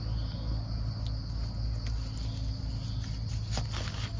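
Crickets chirring in a steady high trill over a low rumble, with a few sharp clicks about three and a half seconds in.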